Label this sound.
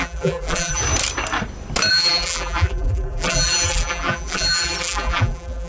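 rifle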